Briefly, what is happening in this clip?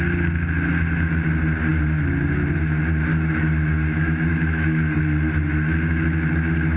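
Quadcopter's electric motors and propellers whirring steadily, heard up close from the GoPro mounted on the craft.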